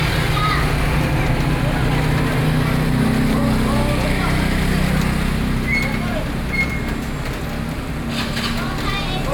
Kangle Rd., Yilan City - Selling vegetables sound
Rainy Day, At the crossroads, There are three vegetable vendors selling their voice, Traffic Noise, Binaural recordings, Zoom H4n+ Soundman OKM II